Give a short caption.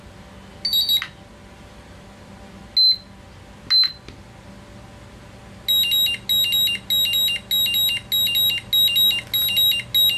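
An iMAX B6 LiPo balance charger beeping as a 5S LiPo balance charge is started. First come a few short single beeps, one of them doubled.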